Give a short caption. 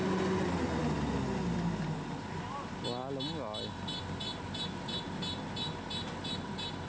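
Kubota DC-93 combine harvester's diesel engine running hard as the tracked machine works in deep mud.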